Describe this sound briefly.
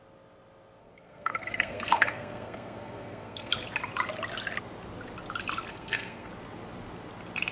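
Crepe batter being stirred in a glass bowl.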